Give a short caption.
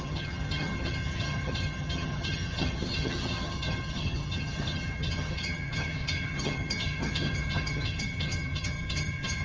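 Narrow-gauge wooden passenger cars rolling past at a grade crossing: a steady low rumble with rapid, regular clicking of wheels over the rail joints, and thin steady high ringing tones over it.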